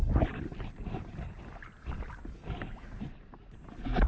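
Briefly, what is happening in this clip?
Water heard through a camera held under the surface: a loud muffled underwater rumble and gurgling with wavering tones.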